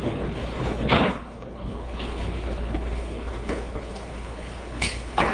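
A few scattered knocks and thuds from floor work on bare wooden floorboards, the loudest about half a second in and another near the end, over a steady low hum.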